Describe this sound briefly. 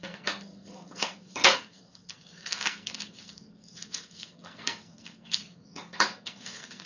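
A sheet of non-stick baking paper (parchment) being folded, handled and pressed into a wooden soap mould: irregular rustling and crinkling with sharp crackles, louder in a few stretches as the sheet is lifted and pushed into the box.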